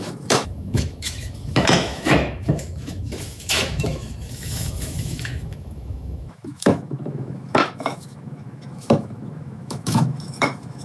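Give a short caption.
Wooden pieces (pine frame sticks and plywood corner jigs) being handled and set down on a wooden workbench, giving a series of irregular sharp knocks and clacks.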